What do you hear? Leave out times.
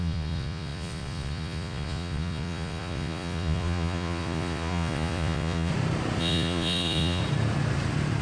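Steady low rumble of motor traffic.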